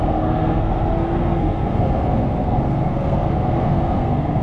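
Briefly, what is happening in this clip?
Tuned BMW 335xi's twin-turbo inline-six under full-throttle acceleration, heard from inside the cabin.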